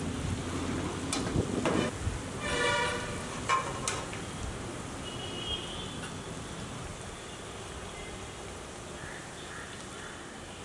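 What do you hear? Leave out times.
Battered cauliflower pieces deep-frying in hot oil in a kadai: a steady sizzle of bubbling oil.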